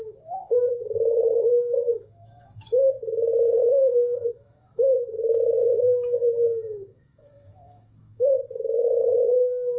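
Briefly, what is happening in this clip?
White Barbary dove (Indonesian 'puter') cooing.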